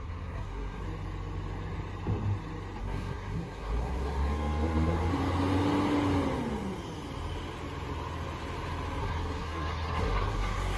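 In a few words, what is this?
garbage truck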